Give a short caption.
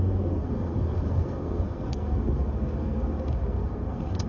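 Car driving, heard from inside the cabin.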